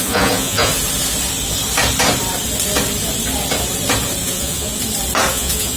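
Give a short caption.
Lachha paratha frying in ghee in a hot pan, sizzling steadily, while a wooden-handled presser presses it against the pan with irregular light knocks and scrapes.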